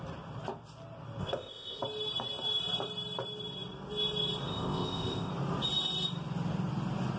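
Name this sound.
clutch cover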